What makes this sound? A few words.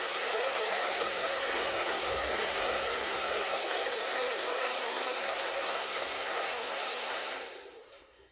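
hair dryer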